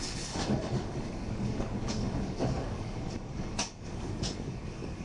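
Subway train running, heard from inside the car: a steady low rumble with a few short, sharp clicks over it.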